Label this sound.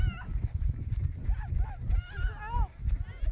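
whistle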